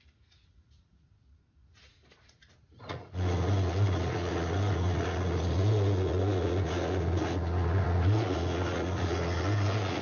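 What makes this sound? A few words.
power tools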